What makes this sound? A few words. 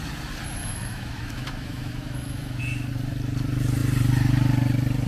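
vehicle engine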